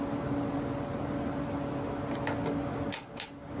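Rotary range selector switch of a Conar Model 211 vacuum-tube voltmeter being turned, three short clicks in the second half over a steady low hum.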